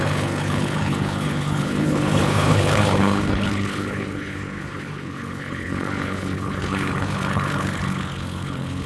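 A GY6 150cc single-cylinder four-stroke engine drives an off-road go kart under throttle with a steady drone. It is a little louder about one and a half to two and a half seconds in and eases slightly around four and a half seconds in.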